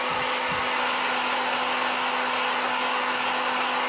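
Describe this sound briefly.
Handheld hair dryer running steadily, a loud rush of air over an even motor hum.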